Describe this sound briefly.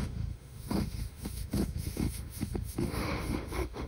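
A domestic cat purring softly, close up, with faint rustles as a hand strokes its fur.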